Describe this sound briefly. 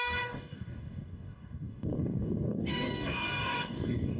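Hand-held air horn blasted in short bursts.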